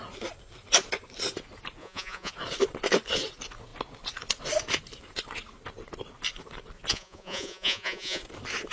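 Fingers pulling apart and handling a sticky piece of glossy braised meat close to a clip-on microphone: a run of irregular short wet clicks and rubs.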